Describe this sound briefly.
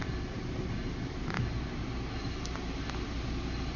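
Steady low rumble heard inside a Bombardier MultiLevel commuter coach as the train rolls slowly along a station platform.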